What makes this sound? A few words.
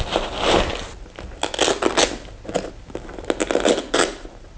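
plastic packaging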